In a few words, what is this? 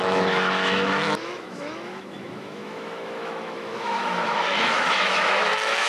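drift car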